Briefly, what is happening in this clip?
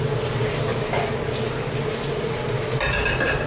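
Metal kitchenware clinking.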